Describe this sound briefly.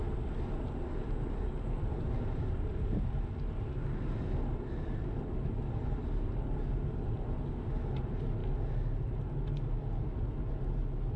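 Wind buffeting the GoPro's microphone, with tyre rumble from a moving bicycle, as a steady low noise throughout.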